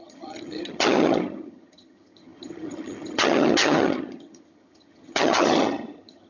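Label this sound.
gunshot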